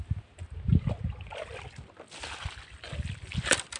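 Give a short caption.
Water pouring from a plastic jug onto seedlings and sloshing in a bucket as the jug is dipped back in.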